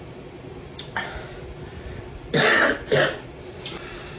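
A woman coughing: a short cough about a second in, then two loud coughs in quick succession about two and a half seconds in. The coughing is set off by the burn of very hot sauce.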